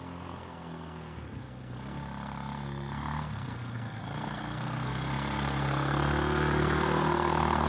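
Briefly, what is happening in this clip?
Small 125 cc four-stroke single-cylinder ATV engine pulling away under a 110 kg adult rider, its pitch rising and falling with the throttle. It fades as the quad drives off.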